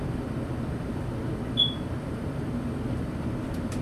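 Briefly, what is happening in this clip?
Steady low hum and hiss of room background noise, unchanging throughout.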